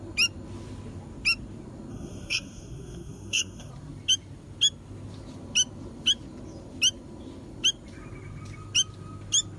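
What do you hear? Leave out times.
A sooty-headed bulbul chick calling.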